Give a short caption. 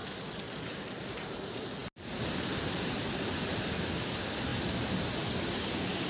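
Heavy rain falling steadily.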